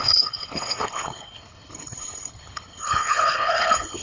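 Small bite-alarm bell on a fishing rod tinkling briefly near the start. About three seconds in comes a short wavering animal call.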